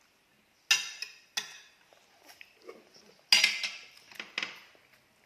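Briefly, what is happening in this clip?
Metal spoon clinking and scraping against a ceramic serving plate while sauce and squid are scooped out: a series of sharp clinks starting after a quiet opening.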